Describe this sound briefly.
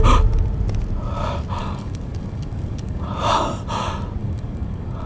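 A man's faint, heavy breathing: a few drawn breaths and sighs.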